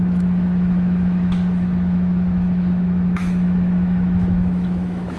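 Steady low machine hum at one pitch, with a few light knocks.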